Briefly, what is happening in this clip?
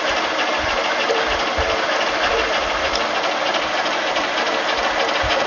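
A 60-degree countersink cutter turning at low speed and cutting a screw recess into an annealed A2 tool steel vise jaw.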